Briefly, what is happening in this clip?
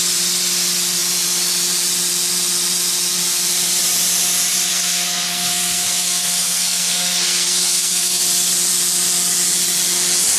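Steam boiler's pop-off (safety) valve blowing off steam.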